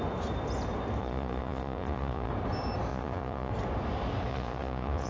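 A steady low rumble with no clear events in it.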